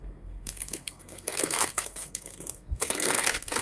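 Plastic packaging wrap crinkling and rustling as non-stick pans are handled in their cardboard box. It comes in two stretches, from about a second in and again near the end.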